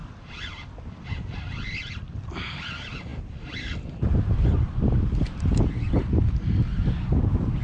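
Wind buffeting the camera's microphone out on open water, loud and gusty from about halfway through. Before that it is fainter, with short rushing bursts about once a second.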